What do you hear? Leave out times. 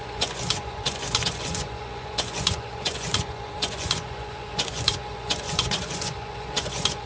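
Teletype Model 28 ASR being typed on.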